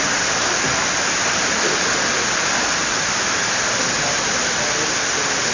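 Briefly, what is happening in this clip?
Heavy downpour: a steady, even hiss of rain falling on trees and foliage.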